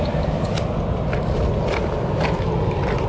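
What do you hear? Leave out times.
Wind rumbling on the microphone of a camera riding on a moving mountain bike, with scattered clicks and rattles from the bike.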